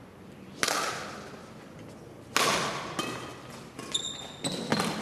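Badminton rackets striking a shuttlecock in a rally: a sharp hit about a second in, another a couple of seconds later, then lighter hits near the end, each ringing out in the echo of a large hall. A brief high squeak comes about four seconds in.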